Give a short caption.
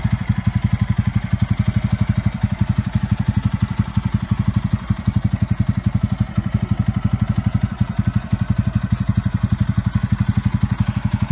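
TVS Apache RTR 200 4V's single-cylinder engine idling steadily, with a rapid, even pulse of exhaust beats and no revving.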